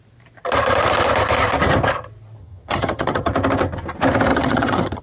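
Typewriter keys striking in three rapid runs of clicks, each lasting about a second, with short pauses between them.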